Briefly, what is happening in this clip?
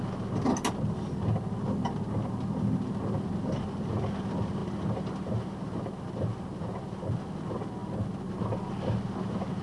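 Box truck's engine running at low speed with a steady low rumble and hum, heard from inside the cab with rain on the truck.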